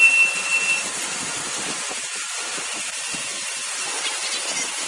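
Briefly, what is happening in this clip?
Irregular knocks and clatter of wood and metal as a large timber beam is wedged and shifted on blocks in a sawmill.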